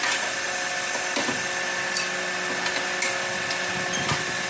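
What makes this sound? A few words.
hand tools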